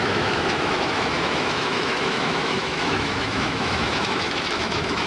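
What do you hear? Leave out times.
Crushed stone pouring out of a tipped dump-truck bed onto a pile, a dense, steady rushing rattle of gravel.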